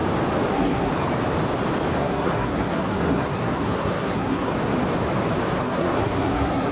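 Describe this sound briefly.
Steady rush of the fast-flowing Niagara River below the power plant, an even, unbroken roar of water, with a few faint high gull calls over it.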